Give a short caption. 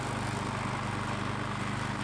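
Walk-behind push lawn mower's small gasoline engine running steadily while cutting grass, its pitch wavering slightly as the load changes.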